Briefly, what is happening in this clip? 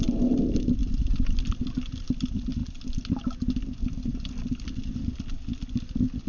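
Muffled underwater water noise picked up through a camera's underwater housing: a continuous low rumble with irregular surges.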